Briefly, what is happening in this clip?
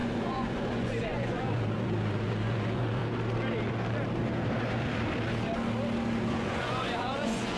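Aircraft engine droning steadily, heard from inside the cabin.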